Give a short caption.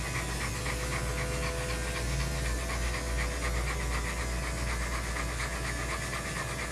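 Electric dog clippers with a #10 blade running steadily while a dog pants.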